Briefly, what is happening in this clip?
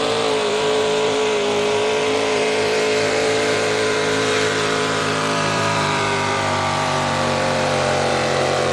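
Modified pulling-truck engines at full throttle hauling a weight-transfer sled. The first engine holds a high, steady note that slowly sags as the sled bears down.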